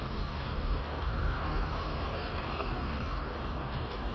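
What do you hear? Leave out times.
Steady engine and road noise inside a moving car, picked up by a dashcam microphone.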